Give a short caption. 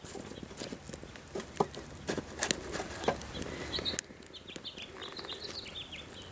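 Pine sticks burning in a StoveTec rocket stove under a pot of water heating toward the boil: faint, irregular crackles and pops over light wind noise.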